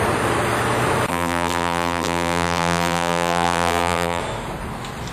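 Street traffic: cars passing on the road with engine hum, one swelling to a peak about three and a half seconds in and then fading away.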